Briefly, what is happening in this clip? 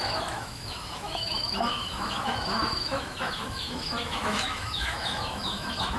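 Chickens clucking amid many short, high, quickly falling chirps, with a few knocks of a cleaver on a wooden chopping board.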